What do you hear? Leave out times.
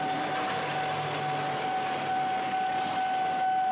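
Railway level-crossing warning alarm sounding a steady, high ringing tone that pulses regularly.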